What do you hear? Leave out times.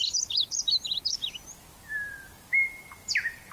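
Small birds chirping and twittering in repeated quick bursts.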